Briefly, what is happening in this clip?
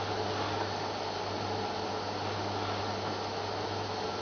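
Motorised fabric window blinds lowering, their electric motor running with a steady hum and whir.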